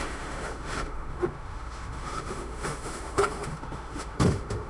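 Cardboard boxes being handled: faint rustling, a light knock about three seconds in and a sharper, louder knock about a second later.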